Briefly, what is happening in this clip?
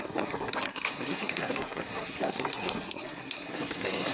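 Cyclocross bike ridden hard over rough ground, with wind rushing over the microphone and the tyres rolling, and many sharp clicks and rattles scattered throughout.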